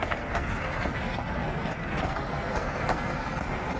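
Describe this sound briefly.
Diesel locomotive hauling a passenger train drawing near and passing close by, its engine and wheels growing louder.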